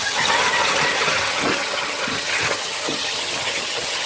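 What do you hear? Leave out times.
A pigeon cooing faintly.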